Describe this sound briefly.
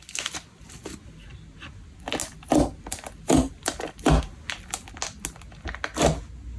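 Slime being pressed and pulled apart by hand, giving short sticky crackles and pops.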